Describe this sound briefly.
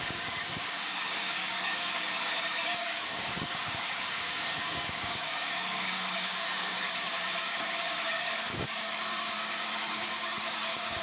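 Sawmill band saw running and resawing meranti boards fed along its roller table: a steady machine noise.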